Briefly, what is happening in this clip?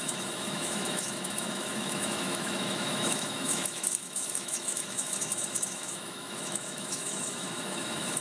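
Metal lathe turning a steel part under cut: the lathe's motor and gears run with a steady whine while the tool shears off stringy chips with a hiss.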